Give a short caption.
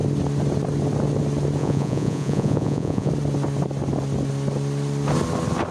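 Small outboard motor, a Tohatsu 9.8, running steadily at speed and pushing a small aluminium boat, with wind on the microphone and splashing from the hull.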